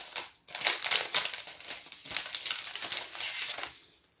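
Paper rustling and crinkling as a card and its envelope are handled and a piece is taken out, in quick irregular crackles that die away near the end.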